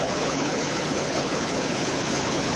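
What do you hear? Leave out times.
Steady rushing noise of a running potato chip processing line, its conveyors, fryer and fans going together.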